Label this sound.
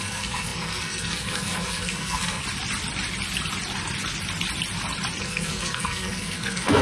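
running water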